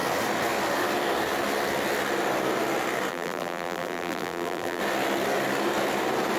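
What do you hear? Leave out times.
Several motorcycle engines running hard together as the bikes circle the vertical wooden wall of a well-of-death drum, a loud, steady, unbroken drone.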